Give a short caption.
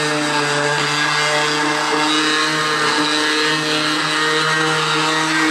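Corded electric palm sander running steadily, its pad rubbing sandpaper over pine (palochina) boards: a constant motor hum with a grainy hiss.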